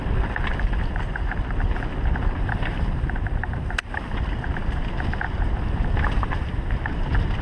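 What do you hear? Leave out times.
Wind rushing over the microphone with the rumble and rattle of a mountain bike descending a rough dirt trail at speed, full of small clicks and knocks from the bike over roots and rocks.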